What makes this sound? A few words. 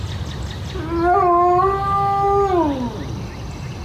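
wolf dog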